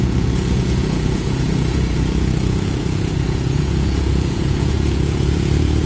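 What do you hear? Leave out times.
Motorcycle engine running at road speed with a steady low drone and rushing road noise.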